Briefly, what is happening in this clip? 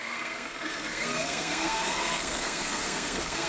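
Traxxas E-Maxx electric RC monster truck's motor and drivetrain whining, the pitch rising and falling again and again with the throttle over a steady rushing noise.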